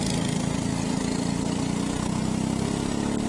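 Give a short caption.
Racing kart's single-cylinder engine heard onboard at speed, revving up on the straights and dropping off into the corners, over and over through the lap.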